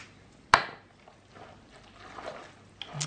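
A pepper mill grinding briefly at the start, then a single sharp knock about half a second in, followed by soft sounds of tagliatelle with sauce being stirred with a wooden spoon in a saucepan.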